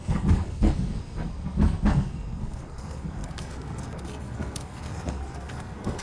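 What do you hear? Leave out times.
Railway train at a station.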